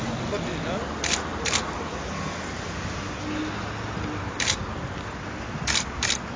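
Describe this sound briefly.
Roadside traffic noise over a steady low engine hum.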